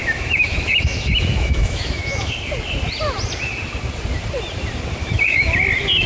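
Birds calling over and over with short squeaky chirps and rising-and-falling notes, over an uneven low rumble of wind on the microphone.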